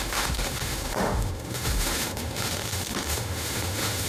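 A cardboard shipping box being worked open by hand: crinkling and tearing of packaging, with a sharp snap about a second in and a lighter click later.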